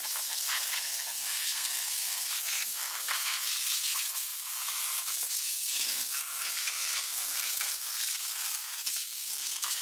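Compressed air jetting from a handheld air blow gun: a loud, continuous hiss that wavers slightly as the nozzle is moved.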